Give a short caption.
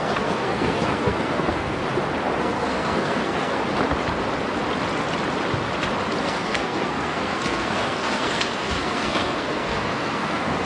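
Steady rushing whitewater of a river rapid.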